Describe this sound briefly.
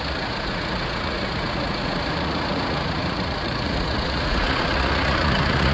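Road traffic going by steadily.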